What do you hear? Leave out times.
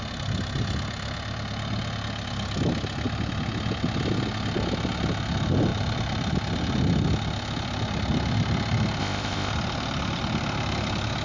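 Mahindra Yuvo 575 DI tractor's four-cylinder diesel engine running steadily under load while pulling a tine cultivator through the soil.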